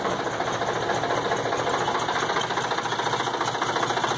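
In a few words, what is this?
tractor engine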